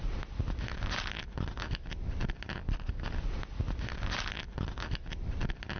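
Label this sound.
keyboard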